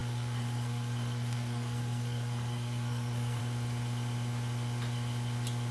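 Steady low electrical hum, with a couple of faint metallic ticks near the end from a bolt being turned by hand into a cast gearbox housing.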